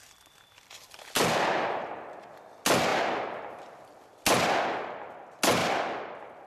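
Four rifle shots from a Ruger Mini 14, a semi-automatic .223 rifle, fired about one to one and a half seconds apart, each trailing off in a long echo.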